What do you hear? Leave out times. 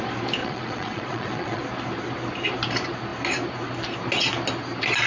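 Metal fork scraping and clinking on a plate, gathering up the last noodles, with sharp clinks coming in irregular clusters.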